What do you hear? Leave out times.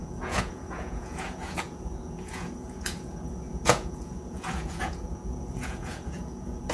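Kitchen knife chopping soft roasted green peppers on a wooden cutting board.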